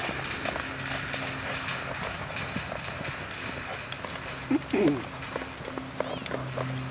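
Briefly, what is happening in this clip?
A ridden horse's hooves walking on packed arena dirt, giving faint scattered hoofbeats.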